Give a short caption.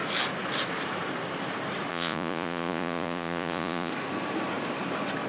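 Steady machine hum of an engine assembly line.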